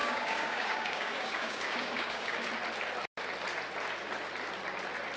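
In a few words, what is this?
applause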